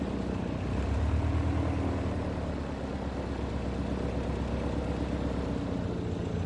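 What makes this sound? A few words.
airboat engine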